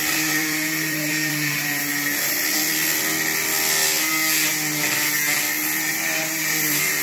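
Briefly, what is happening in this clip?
Angle grinder with a thin abrasive cut-off disc cutting through sheet metal: a steady motor whine over the hiss of the disc biting into the metal.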